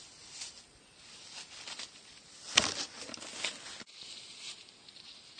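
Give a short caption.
Orange-tree leaves and twigs rustling, with irregular sharp snaps of stems as oranges are picked by hand.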